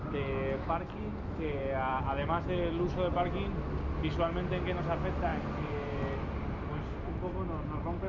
Adelfas, Madrid, Madrid, Spain - Pacífico Puente Abierto - Transecto - 12 - Llegada a Pacífico Puente Abierto. Final de Trayecto
Pacífico Puente Abierto - Transecto - Llegada a Pacífico Puente Abierto. Final de trayecto
7 April 2016, ~20:00